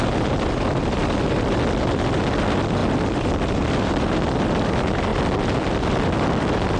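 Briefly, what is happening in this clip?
Helicopter in flight: steady engine and rotor noise mixed with wind rushing over the camera microphone.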